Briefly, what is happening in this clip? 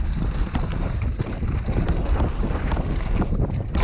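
Wind buffeting a helmet camera's microphone while a downhill mountain bike runs fast over a rough dirt trail, its tyres crunching on gravel and the bike rattling and knocking over bumps.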